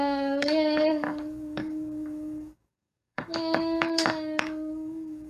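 A child's voice holding a long sung note twice, each a couple of seconds long and cut off abruptly, with several sharp taps or claps over it.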